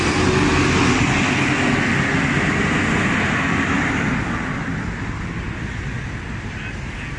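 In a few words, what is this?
traffic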